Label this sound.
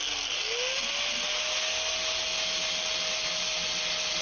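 angle grinder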